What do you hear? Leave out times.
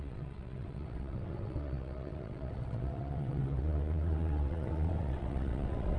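Car running along a town street, heard from inside the cabin: a steady low engine and road rumble.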